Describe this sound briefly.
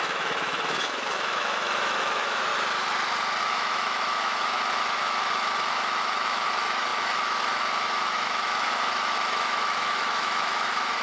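Harbor Freight Predator 420cc (13 hp) single-cylinder four-stroke engine running steadily and smoothly.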